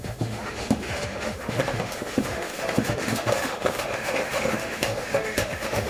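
Wooden spoon stirring red palm oil and potash water in a bowl as they are beaten into a thick, fluffy paste. It makes a quick run of small irregular scrapes and wet squelches that starts about half a second in.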